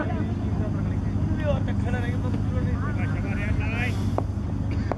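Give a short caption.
Cricket players' voices calling out across the field in short shouts over a steady low hum.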